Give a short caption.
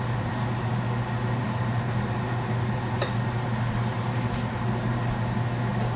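A household appliance motor running with a steady, even hum and a low drone.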